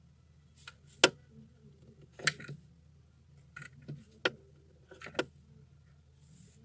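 Hands twisting and handling stiff burlap strips: soft rustling with four sharp clicks, the loudest about a second in, over a low steady hum.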